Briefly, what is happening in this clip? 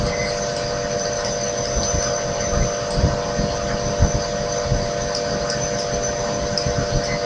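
A steady background hum made of several constant tones, with a few faint, scattered clicks.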